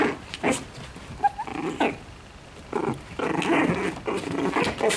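Two five-week-old Chihuahua puppies play-fighting, giving small growls in short, irregular bursts that come thicker in the second half.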